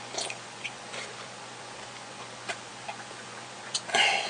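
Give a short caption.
Close-miked mouth sounds of a man drinking from a glass: small clicks and swallows as he sips.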